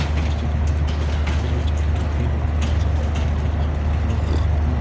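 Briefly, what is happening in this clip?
Diesel locomotive running with a steady low hum as the train comes in slowly, with scattered light clanks and knocks.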